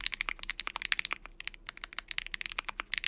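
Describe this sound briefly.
Fast typing on a mechanical keyboard with Akko V3 Cream Yellow linear switches in an aluminium-plate AI03 Vega with GMK Cherry-profile keycaps: a dense run of keystroke clacks with a few short pauses.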